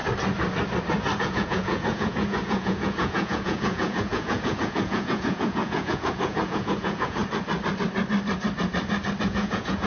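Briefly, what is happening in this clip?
Steam locomotive passing with a train of coaches.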